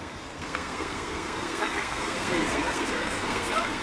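Steady road-traffic and vehicle noise, growing slightly louder over the first couple of seconds, with faint voices in the background.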